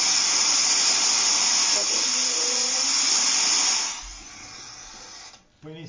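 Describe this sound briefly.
White noise playing from a phone speaker.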